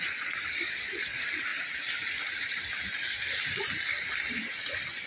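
Stream water running steadily, with a few sharp crackles from a wood fire in the second half.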